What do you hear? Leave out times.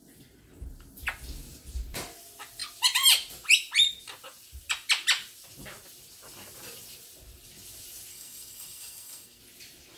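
Blue Quaker parrot (monk parakeet) talking in a high, squeaky mimic voice, a run of short phrases such as "peek-a-boo" and "what you doing".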